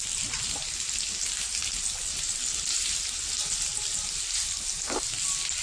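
Chicken seekh kebabs sizzling steadily in a little oil in a nonstick frying pan on low heat, with a fine crackle throughout. A single light knock comes about four and a half seconds in.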